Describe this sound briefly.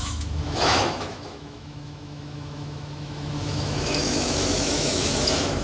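Metal brake-shoe parts clicking and clattering as they are handled.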